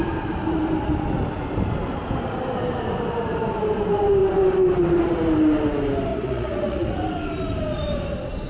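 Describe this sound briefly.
London Underground Jubilee line train pulling into the platform.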